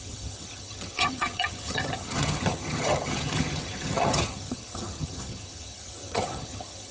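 Scattered knocks and scuffs of a log being handled with a cant hook on a portable sawmill's bed, with footsteps. Three sharp knocks come close together about half a second in, and two single knocks come near the end.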